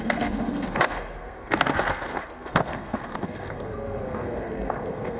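Skateboard wheels rolling, with sharp clacks of the board striking the ground around one, one and a half and two and a half seconds in.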